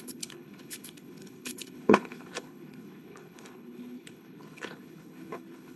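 Small clicks and light clatter of hand tools and plug parts being handled while a power cord is rewired with a new twist-lock plug, with one sharp clack about two seconds in.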